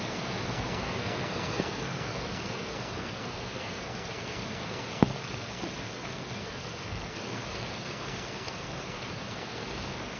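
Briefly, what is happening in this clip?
Steady rain, with two brief sharp clicks.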